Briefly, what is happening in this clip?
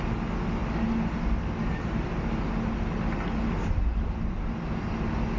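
Steady low mechanical hum of a running motor, several pitches held level without change.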